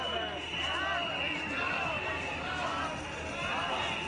Liebigstraße, Frankfurt am Main, Deutschland - 12th February 2022
This is a recording I was hesitating to upload. It documents sounds of a demonstration of people, who think that their freedom is in danger cause of the pandemic measures that were taken by local governments as well as the federal government in Germany. So this documentation does not seek to propagate the topics the demonstraters would like to spread, but rather to give them to listen to as a puzzeling event. The recording starts at the park and walks within the domonstration for a while at different heights. At a certain point I stand aside and the demonstrators pass by. I join them again until the demonstration is stopped due to certain terms (wearing masks beyond others) they did not fulfill. Several police anouncements are heard. I then switched sides and stand with some people who demonstrated against this demonstration, shouting slogans like: "Maske auf, Nazis raus".